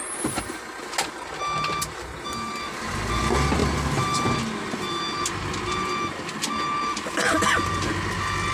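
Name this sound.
reversing alarm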